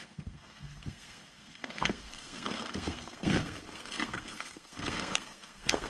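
Footsteps through tall grass, the stalks rustling and swishing against legs and the camera in irregular rustles with a few soft knocks.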